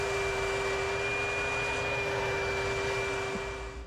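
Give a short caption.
HVLP turbine spray system running steadily, a whine over a hiss.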